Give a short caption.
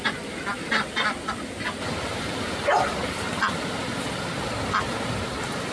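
Animal calls: a quick run of faint short calls.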